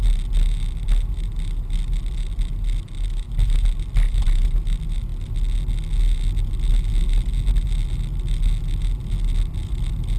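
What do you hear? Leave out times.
Steady low rumble of a car driving, heard from inside the cabin: engine and tyre noise at an even pace.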